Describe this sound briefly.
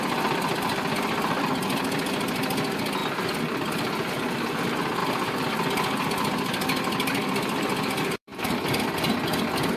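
Sonalika DI 745 III tractor's diesel engine running steadily while hauling a heavily loaded trailer.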